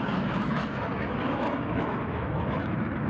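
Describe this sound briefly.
Jet aircraft in flight.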